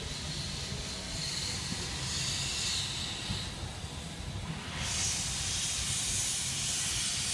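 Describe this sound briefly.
Steam locomotive Myron H letting off steam.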